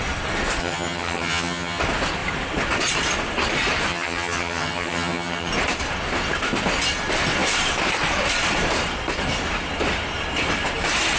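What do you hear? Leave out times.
Passenger train coach wheels clattering over rail joints and pointwork, with the steady running rumble of the moving carriages, heard from an open door of the coach as the express runs into a station.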